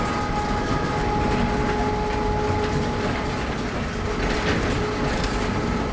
Braunschweig Amtsgericht, Schleuse, rec 2004